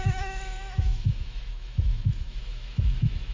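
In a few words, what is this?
heartbeat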